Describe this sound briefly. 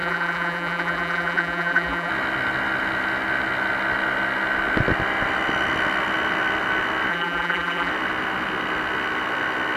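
Paramotor engine and propeller running steadily in flight, heard close up from a camera mounted on the frame.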